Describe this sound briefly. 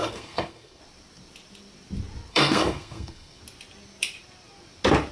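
Hands rummaging through a cardboard box of loose parts: scattered rustles, taps and knocks.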